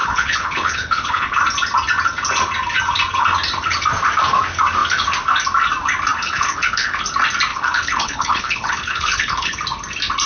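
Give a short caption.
A steady thin trickle of water with faint, irregular dripping, even in level throughout.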